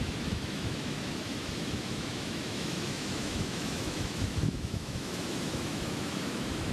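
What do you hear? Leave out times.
Pacific Ocean surf breaking and washing up the beach, a continuous rushing hiss with a deep rumble, with wind buffeting the microphone in uneven gusts.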